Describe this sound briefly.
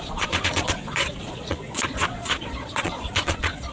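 Crinkle-cut knife chopping through raw potatoes onto a bamboo cutting board: quick runs of sharp knocks, repeated again and again as each potato is sliced.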